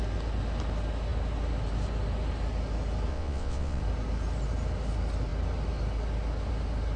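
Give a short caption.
Steady low vehicle rumble, heard from inside a car at a level crossing while a freight train's last wagons roll past.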